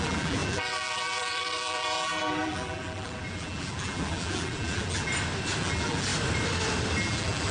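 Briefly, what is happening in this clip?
Loaded rail train rolling past, with the steady rumble of the locomotives and the flatcars of welded rail on the track.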